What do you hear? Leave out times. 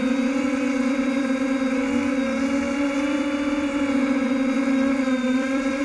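Multirotor drone's electric motors and propellers running in flight, a steady buzzing whine whose pitch wavers slightly as the throttle changes.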